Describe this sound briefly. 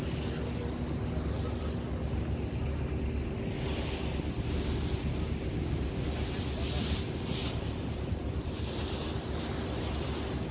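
Passenger ferry under way: its engine gives a steady low rumble with a constant hum, mixed with water rushing past the hull.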